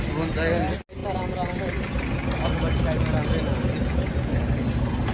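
Outdoor street ambience: people talking nearby for the first couple of seconds, then a steady low rumble of traffic. The sound briefly drops out about a second in.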